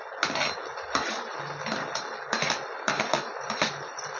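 Perforated steel slotted spoon scraping and tapping against a plastic tray and a steel kadai as chopped tomatoes are pushed into the pan of cooked greens. It is a run of irregular clicks and knocks over a steady frying hiss.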